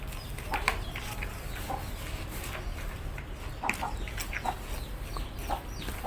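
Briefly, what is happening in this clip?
A hand kneading and tossing a wet salad of shredded pomelo, shrimp and leaves in a plastic bowl: irregular soft wet squelches and crackles, with a few short calls in the background.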